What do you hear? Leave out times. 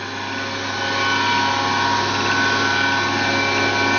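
Wolf Precision Valve Refacer running, its grinding wheel recutting the 30-degree face of a spinning exhaust valve to remove a worn step.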